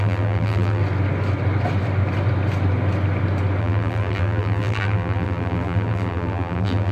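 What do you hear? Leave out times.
A spatula stirring chopped vegetables in a stainless steel pot, with a few sharp knocks against the pot.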